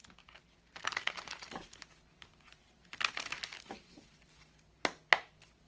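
A deck of tarot cards being shuffled by hand: short bouts of cards rustling and slapping together, with pauses between, and two sharp loud snaps about four and a half seconds in.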